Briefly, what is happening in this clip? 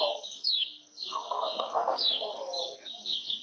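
Female yellow white-eye (kecial kuning) giving its 'ciak ciak' call.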